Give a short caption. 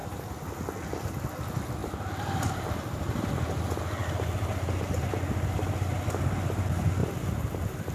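Motorcycle engine running at low riding speed, with wind rushing over the microphone.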